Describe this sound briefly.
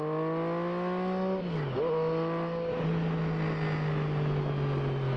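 Yamaha Tracer 900's three-cylinder engine, breathing through an Akrapovic full titanium exhaust, revving up through a long pull.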